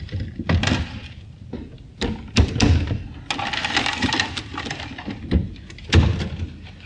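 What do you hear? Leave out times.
LEGO Technic hamster-wheel machine clattering as the hamster runs the wheel that drives the chain and gears: irregular plastic knocks and rattles, with a few sharper knocks.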